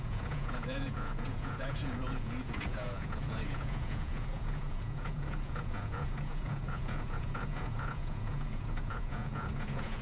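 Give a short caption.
The engine of a snow-plowing machine running steadily under load, a continuous low drone.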